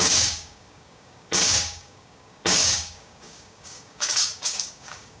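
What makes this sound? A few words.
air rifle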